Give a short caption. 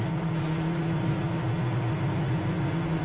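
Hamilton Beach microwave oven running with a steady hum while it heats water in a microwave tea kettle, the recording sped up to about double speed.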